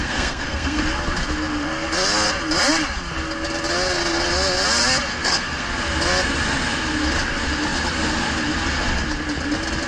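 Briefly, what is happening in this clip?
Onboard sound of a racing kart's engine running hard on a snow track, its pitch rising and falling over and over as the throttle is worked through the corners, over steady wind and track noise.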